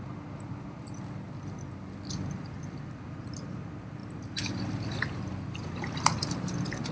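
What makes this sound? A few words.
fish splashing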